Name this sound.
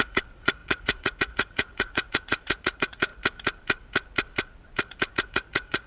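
paintball gun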